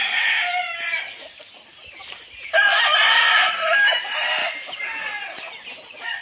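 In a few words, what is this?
rooster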